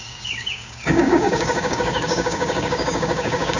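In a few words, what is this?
engine starter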